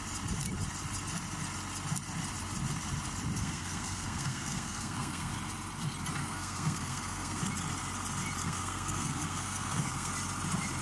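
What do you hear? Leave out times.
Tractor engine running steadily as it pulls and drives a small square baler picking up straw.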